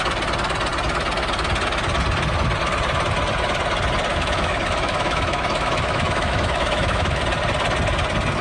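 Tractor engine running steadily with a rapid low chugging knock, at an even level, dropping away just before the end.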